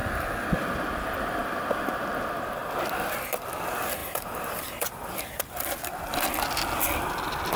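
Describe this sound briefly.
Skateboard rolling on concrete, wheels running steadily, broken by a series of sharp clacks as the board strikes the ground.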